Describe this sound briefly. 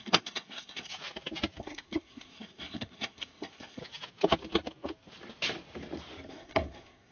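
One-handed bar clamps being set and squeezed tight on a wooden caul, giving scattered clicks and knocks of plastic and wood.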